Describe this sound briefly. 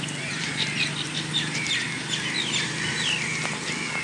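Small birds chirping: many short rising and falling calls in quick succession, over a low steady hum.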